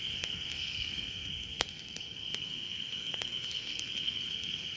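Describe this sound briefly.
Night insects trilling in one steady high-pitched drone.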